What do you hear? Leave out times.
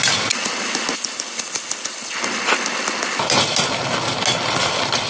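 Diced pork sizzling as it fries in a stainless steel pan.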